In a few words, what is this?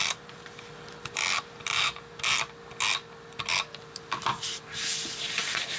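tape runner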